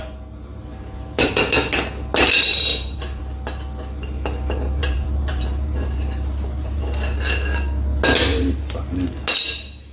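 Hand tools on a steel car chassis: a wrench and socket extension clinking and knocking against metal, with loose bolts clinking. A cluster of sharp clinks comes about one and a half seconds in and two more near the end, over a low steady hum.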